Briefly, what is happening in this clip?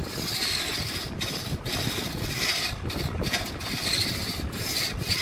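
Woodworking.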